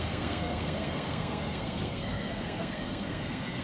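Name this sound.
jet engine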